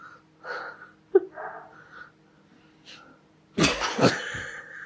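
A person breathing out in soft puffs, then coughing twice loudly near the end.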